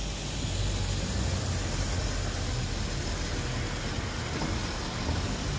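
Steady outdoor rumble and hiss of wind and traffic noise on the microphone.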